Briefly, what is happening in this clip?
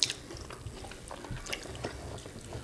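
Close-up eating sounds: wet chewing and mouth noises, and fingers working through rice on a tray, with scattered small clicks.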